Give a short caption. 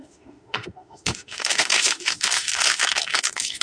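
Clear plastic card holder crinkling and rustling as a trading card is handled and slid into it: two sharp clicks.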